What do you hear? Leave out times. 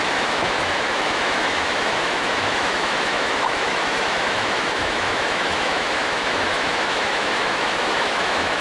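Steady rush of river water pouring over a low dam and through shallow rapids, an even hiss-like roar with no breaks.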